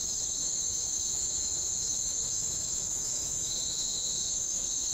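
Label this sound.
insects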